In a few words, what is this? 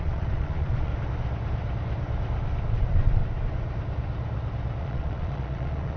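truck engine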